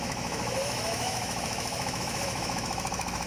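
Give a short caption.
Diesel engine of a Yanmar crawler-track power tiller running steadily as it works in deep mud.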